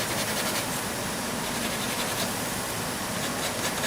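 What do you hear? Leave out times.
Marker tip scratching across paper in many quick, short shading strokes, faint, over a low steady room hum.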